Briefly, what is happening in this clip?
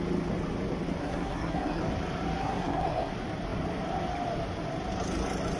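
A go-kart engine running steadily on a wet track.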